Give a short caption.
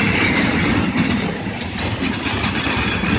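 Freight train of container flat wagons rolling past close by: a steady rumble of steel wheels on the rails that swells and eases in slow waves as the wagons go by.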